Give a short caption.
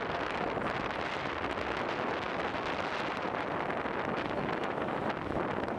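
Wind buffeting the microphone on a moving motorcycle, with the motorcycle's engine running underneath.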